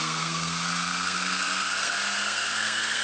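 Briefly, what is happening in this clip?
BMW M54 straight-six fitted with a G-Power supercharger making a full-throttle pull on a rolling-road dyno.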